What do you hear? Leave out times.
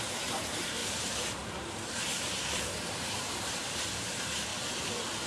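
Sliced fresh squid sizzling as it is stir-fried in a coated wok, the sizzle swelling each time a metal spatula turns it.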